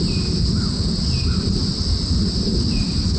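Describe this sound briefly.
Summer insect chorus: a steady high drone.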